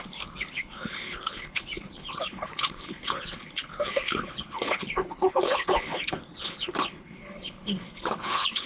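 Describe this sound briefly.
Domestic chickens clucking, with many short clicks and knocks scattered throughout.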